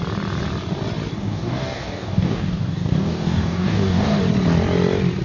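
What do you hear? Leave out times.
Enduro dirt bike engines running and revving under load on a steep climb.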